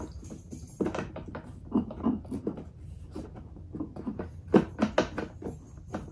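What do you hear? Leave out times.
Hands working the aluminium stand off the back of an Apple LED Cinema Display.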